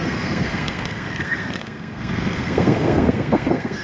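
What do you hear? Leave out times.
Night city street traffic heard on the move, with wind buffeting the microphone in an uneven rumble.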